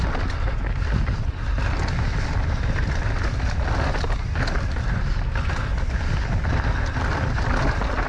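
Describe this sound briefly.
Mountain bike riding down a rocky, gravelly singletrack: wind buffeting the microphone, with the tyres crunching over loose stones and frequent knocks and rattles from the bike.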